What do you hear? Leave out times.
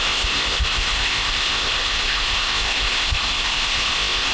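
Waterfall's steady rush of falling water, with a few low thumps on the microphone.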